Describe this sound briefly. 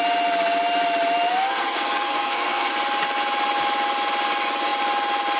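KitchenAid Classic Plus stand mixer running with its wire whisk, beating egg whites and sugar into a stiff meringue.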